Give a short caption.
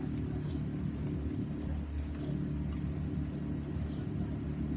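Motorboat engine running steadily at cruising speed, a constant low hum under a wash of wind and water noise.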